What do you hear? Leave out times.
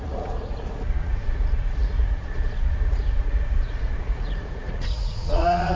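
A farm animal bleating.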